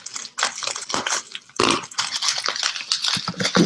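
Clear plastic wrapping crinkling and crackling irregularly as a wrapped book is unwrapped by hand, with one louder crackle about two seconds in.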